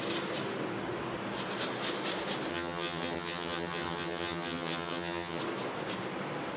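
Small piece of fresh ginger grated on a stainless steel box grater: quick, even rasping strokes, with a short pause about half a second in, stopping about five and a half seconds in.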